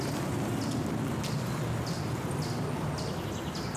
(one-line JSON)
{"title": "Cra., Bogotá, Colombia - Sidewalk path in North Bogota", "date": "2021-05-18 05:00:00", "description": "This place is a sidewalk path in a high-income neighborhood, located in the north of Bogotá. This place has a partially crowded environment where you can hear people walking, birds, a dog, children playing in the distance and a plane.\nThis plane is noisy, you can also hear in the distance some vehicles passing. The audio was recorded in the afternoon, specifically at 5 pm. The recorder that we used was a Zoom H6 with a stereo microphone and a xy technique.", "latitude": "4.69", "longitude": "-74.04", "altitude": "2560", "timezone": "America/Bogota"}